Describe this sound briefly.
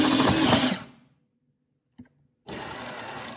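Cordless drill boring a twist bit into a pine beam.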